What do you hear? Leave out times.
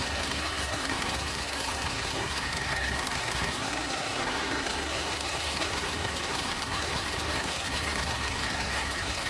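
Motorcycle engine running at low road speed, its pitch rising and falling gently with the throttle, under steady wind noise on the microphone.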